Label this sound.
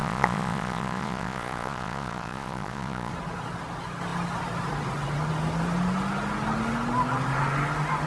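vehicle engine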